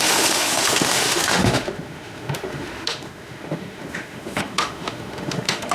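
Ping-pong-ball-sized hail pelting the ground and roofs in a dense, loud clatter. About one and a half seconds in there is a sharp thump, after which the sound drops abruptly to a much quieter patter with scattered sharp ticks of individual hailstones striking.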